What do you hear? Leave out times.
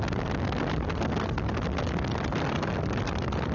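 A 2005 Suzuki Boulevard C50's 805 cc V-twin engine running steadily at road speed, mixed with wind noise on the mounted phone's microphone.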